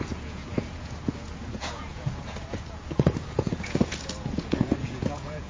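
Hoofbeats of a horse cantering on a sand arena surface: a run of irregular thuds and clicks, thickest about two and a half to three and a half seconds in.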